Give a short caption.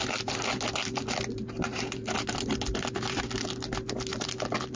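Foil-lined packaging being torn open and crumpled by hand.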